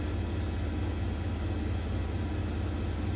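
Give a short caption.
Hoover Nextra top-loading washing machine on a spin-only cycle, its drum spinning and holding a steady speed with a constant low hum and whir.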